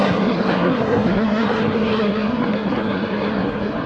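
Boeing 737-800's CFM56-7B turbofan engines at takeoff thrust as the airliner climbs away: a loud, steady jet roar that eases slightly near the end.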